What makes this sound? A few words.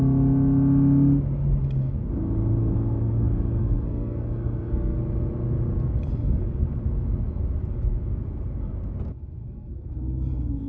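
car engine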